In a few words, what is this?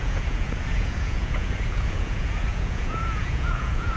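crow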